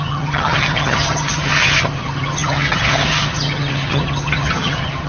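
Footsteps wading and splashing through shallow pond water, with irregular sloshes, the loudest about one and a half seconds in, over a steady low hum.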